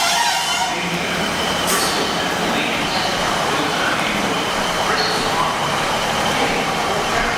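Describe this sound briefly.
Diesel passenger train pulling into the platform and coming to a stop, its engine running.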